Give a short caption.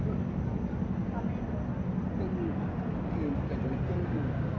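Busy street ambience: a steady low mechanical hum of traffic and engines under indistinct chatter of passers-by.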